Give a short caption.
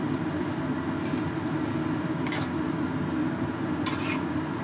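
Metal spatula scraping and clinking against a wok while stir-frying rice vermicelli.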